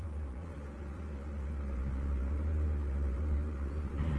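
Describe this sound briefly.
Steady low drone of a twin-engine propeller plane's engines, building slightly.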